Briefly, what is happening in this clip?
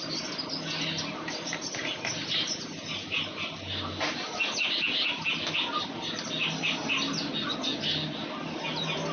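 Small birds chirping in short, repeated chirps throughout, over a faint steady background.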